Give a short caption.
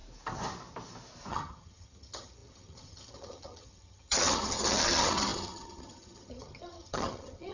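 Oven door clunking open.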